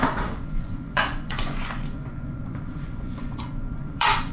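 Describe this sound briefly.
A cardboard box being opened and unpacked by hand: crinkling and rustling packaging, with scrapes, knocks and clicks as boxes and cards are handled.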